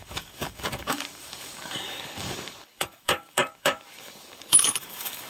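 Metal striking metal at the steel loader bucket and pivot pins of an old Kubota tractor: four sharp clinks about a third of a second apart, then a louder clang with a short high ring about four and a half seconds in, amid softer handling and scuffing noises.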